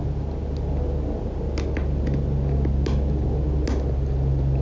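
A steady low hum with about five short, sharp clicks scattered through the second half, the two loudest about three and four seconds in.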